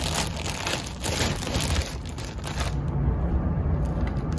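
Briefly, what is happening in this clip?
Thin plastic bag crinkling and rustling as it is worked off a cylindrical HEPA filter.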